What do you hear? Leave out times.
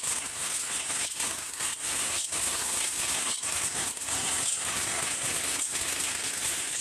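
Fiat 480 tractor's diesel engine running steadily with a fast, even clatter while it drives two tubewell pumps through its PTO, a long line shaft and a belt.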